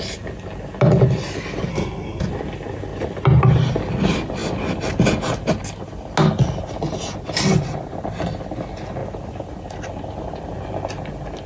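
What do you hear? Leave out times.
Wooden spoon stirring soup in an aluminium pot, knocking and scraping against the pot.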